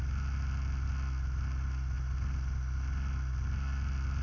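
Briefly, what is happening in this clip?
Radio-controlled model vehicle driving through grass, picked up by its onboard camera.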